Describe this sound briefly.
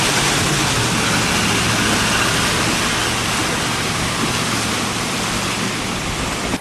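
Land Rover Discovery engines pulling under load through fords, with water rushing and splashing around the wheels. It opens with a loud hissing spray as one vehicle charges into the water, and the engine note rises and falls as the drivers work through the crossings.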